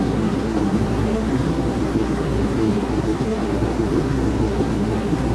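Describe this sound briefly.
Steady background hum and hiss, unchanging, with no distinct events.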